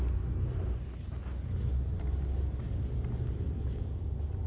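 Outdoor street ambience dominated by a steady, heavy low rumble of wind buffeting the camera's built-in microphone, with road traffic behind it.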